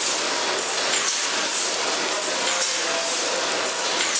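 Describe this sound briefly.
Packing-line machinery running steadily: conveyors and packing machines.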